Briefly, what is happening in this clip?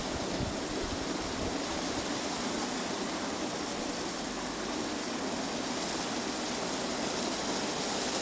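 WashTec SoftCare 2 Pro rollover car wash scrubbing a car.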